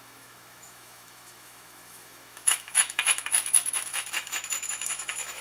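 Abrader stone rubbed rapidly back and forth along the edge of an obsidian knife blank: a fast run of scratching clicks that starts about halfway in and lasts about three seconds, loudest at its start. The rubbing grinds down the edge to prepare it for the next flake removal.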